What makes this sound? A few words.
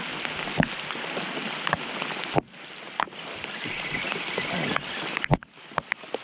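rain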